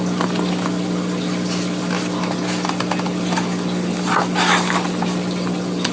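Paperback travel guide being handled and opened: small taps and handling sounds on the cover, then a sharp snap about halfway through as the cover and pages open, followed by a brief rustle of paper and a smaller tap near the end. A steady low hum lies underneath.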